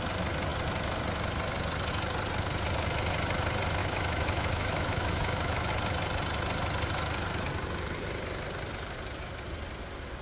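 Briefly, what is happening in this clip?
SsangYong Korando's common-rail diesel engine idling steadily, heard close up with the hood open.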